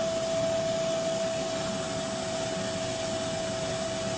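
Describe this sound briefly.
Carpet shampooer running steadily, its motor drawing suction through the hose and hand-tool nozzle held on the wet carpet: a rushing noise with a steady hum over it.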